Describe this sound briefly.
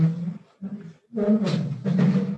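A man's voice speaking loudly over a video-call connection in three short phrases, the words mostly unclear.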